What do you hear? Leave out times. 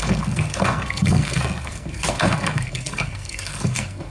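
A hand swishing and sloshing vegetables around in a plastic bowl of water, washing them.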